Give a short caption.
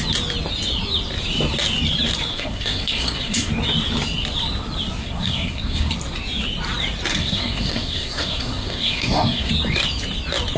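Many small birds chirping nonstop in a dense chorus of short, quick falling chirps, with scattered light clicks and taps from hands and food on plates.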